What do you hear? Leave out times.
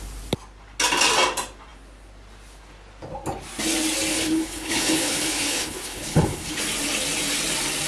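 Kitchen tap running into a stainless steel sink while dishes are rinsed, with the knocks and clinks of crockery against the sink.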